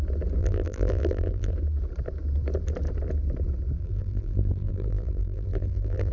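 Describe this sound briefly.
A mountain bike riding over a dry, rutted dirt track, with frequent short clicks and rattles from the tyres and bike over the rough ground. Wind rumbles heavily on the microphone throughout.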